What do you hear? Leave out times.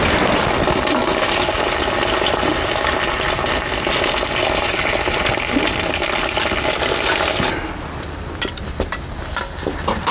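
Rice, egg and crab sticks frying in a pan over high heat, sizzling, with a utensil scraping and tapping the pan as the mix is stirred.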